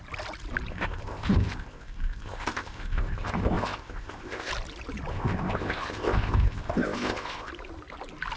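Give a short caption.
Double-bladed kayak paddle dipping and pulling through calm river water, stroke after stroke, with water splashing and dripping off the blades.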